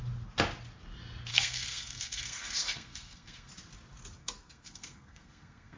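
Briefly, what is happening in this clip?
Steel tape measure being pulled out and handled for a measurement: a sharp knock.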